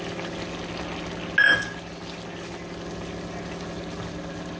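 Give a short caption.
Raw mango chutney simmering in a pan over a steady low hum.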